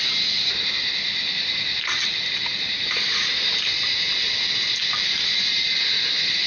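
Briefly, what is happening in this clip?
A steady shrill chorus of crickets, with many scattered short clicks and smacks of people eating rice: chewing and mouth noises.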